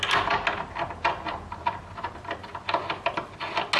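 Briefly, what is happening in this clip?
Hand tools and metal parts clicking, clinking and knocking as a steering rack is fitted and bolted in.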